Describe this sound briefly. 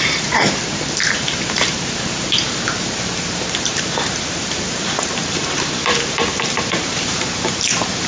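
A toddler eating soft cream cake from a spoon: faint chewing and mouth smacks, with scattered small clicks.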